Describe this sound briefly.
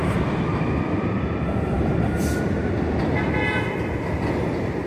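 New York City subway train running through an elevated station: a loud, steady rumble that builds to a peak mid-way.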